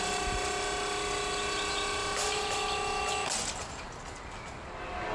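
Level-crossing barrier lowering while its warning signal sounds a steady ringing tone. Both end with a sharp clunk about three and a half seconds in as the boom comes to rest, after which it is much quieter.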